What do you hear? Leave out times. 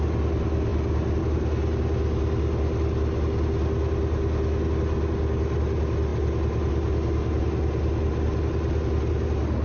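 Ursus tractor's diesel engine working steadily under load, heard from the driver's cab while pulling through the field.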